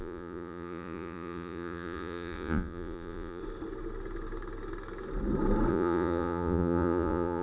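Side-by-side UTV's engine running low and steady, then revving up and down from about two thirds of the way through as it pulls forward and takes up the tow strap. A single sharp click about two and a half seconds in.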